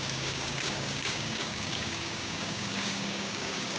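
Paper ballots rustling and crinkling as they are handled and unfolded, with a few sharp crackles in the first half, over a steady hiss of room noise.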